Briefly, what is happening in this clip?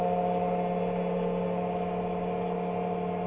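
Xtool KNC91 CNC key cutting machine milling a Suzuki key blade: a steady motor hum with a higher whine that comes and goes several times as the cutter works along the blade.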